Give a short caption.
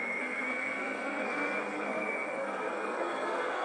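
Ashok Leyland diesel bus engine running as the bus pulls away.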